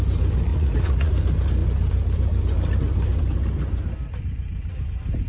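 1949 Willys Jeep driving over a rough desert track: a steady low engine and drivetrain rumble with scattered light rattles. It eases a little about four seconds in.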